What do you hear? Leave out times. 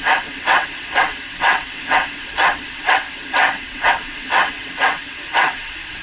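Model Rapido Stirling Single steam locomotive chuffing in even exhaust beats.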